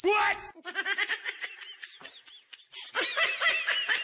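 A woman laughing in a long run of quick giggling bursts that grow louder about three seconds in.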